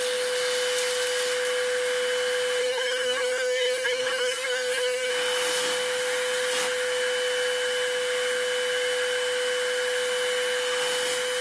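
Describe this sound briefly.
Vacuum motor running steadily with a constant high whine, pulling air through the drilled holes of an MDF vacuum bed. A few faint knocks as a hand presses on the bed.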